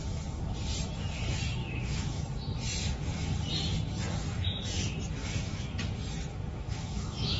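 Plastic checkers pieces sliding and scraping across a game board as moves are made: a series of short, soft rubbing scrapes, over a faint steady low hum.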